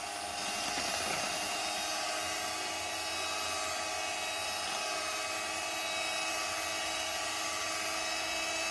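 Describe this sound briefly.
Electric hand mixer running steadily, its beaters whisking eggs, sugar and cooking oil in a bowl.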